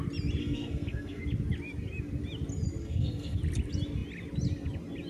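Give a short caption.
Small birds chirping and calling in short, scattered notes and quick slides, over an uneven low rumble with irregular bumps.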